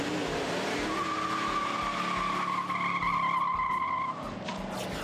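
Pontiac GTO's V8 revving up as it accelerates through a turn. About a second in, the tires start a steady high squeal that lasts about three seconds.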